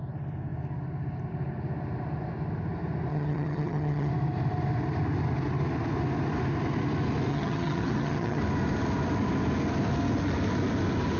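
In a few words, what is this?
freight train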